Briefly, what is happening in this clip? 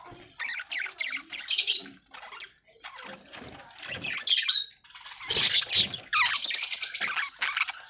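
A flock of budgerigars chattering.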